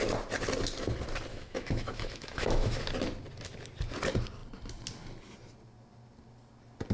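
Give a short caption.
Cardboard shipping box being opened by hand: flaps pulled back.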